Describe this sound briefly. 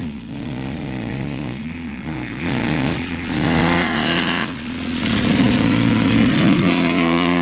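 Yamaha XS650 parallel-twin motorcycle engine being ridden hard on a dirt track, revving up and easing off several times.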